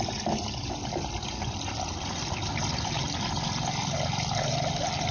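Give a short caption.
Liquid pouring in a steady stream from a plastic jerrycan through a plastic funnel into a JCB 3DX backhoe loader's filler neck.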